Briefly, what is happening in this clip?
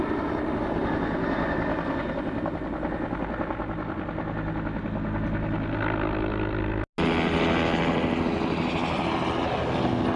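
Three helicopters flying low overhead one after another, their rotor blades and turbine engines running steadily.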